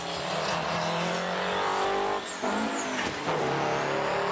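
Semi-truck tractors' diesel engines running hard as they accelerate down a drag strip in a truck race. The engine note dips briefly about two and a half seconds in, then climbs again.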